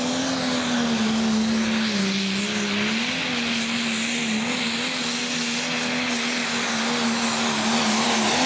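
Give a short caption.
Pro Stock pulling tractor's turbocharged diesel engine running flat out under heavy load as it drags the weight-transfer sled, its pitch holding high and steady with small dips and surges.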